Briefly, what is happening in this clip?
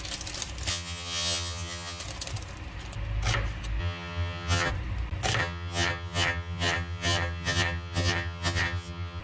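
A run of sharp taps, clicks and knocks from household work.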